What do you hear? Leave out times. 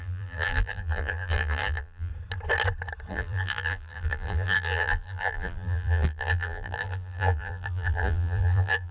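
Underwater sound picked up by a GoPro Hero 2 in its waterproof housing on a cod jigger being hauled up: a muffled rumble of moving water with a steady hum and many clicks and knocks from the jigger and line.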